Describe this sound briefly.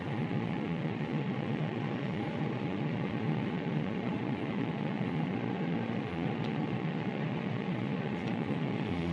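Combine harvester running steadily under load while harvesting corn, a continuous mechanical drone heard from inside the cab.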